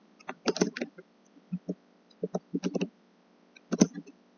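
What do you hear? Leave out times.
Typing on a computer keyboard.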